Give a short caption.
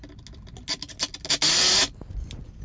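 Cordless drill driving screws through wooden French-cleat strips into the wall studs, in several short bursts with clatter between them.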